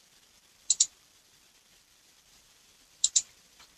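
Two quick pairs of faint computer mouse clicks, about a second in and again near the end, over near silence.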